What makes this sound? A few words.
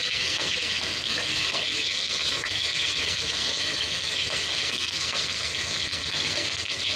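frying food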